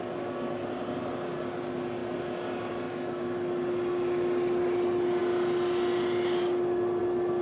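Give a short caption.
Powermatic 22-44 drum sander running with a board on its conveyor: a steady motor hum under a continuous sanding and dust-extraction hiss.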